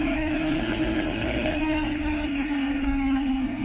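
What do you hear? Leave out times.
Motorcycle engine running at road speed, its steady note sinking and rising slowly a few times as the throttle eases off and opens again, with no gear changes.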